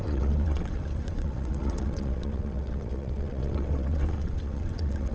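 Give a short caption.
Dishwasher running: a steady low motor hum under the swish of the wash water, with a couple of small clicks along the way.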